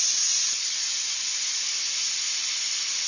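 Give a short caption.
Aluminium Prestige Popular pressure cooker letting off steam from under its weight.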